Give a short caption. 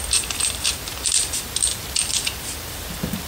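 Light metal clicks and clinks of a small screwdriver undoing the screw that holds the cam on a magnetic cam lock, and the steel cam and nut coming off.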